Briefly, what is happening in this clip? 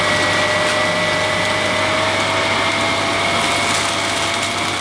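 AEG Vampyr Chroma bagged canister vacuum cleaner running at full power on carpet, with a thin whine that rises slowly.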